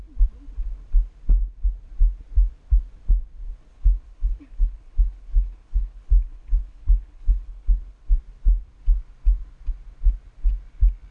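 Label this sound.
horse gait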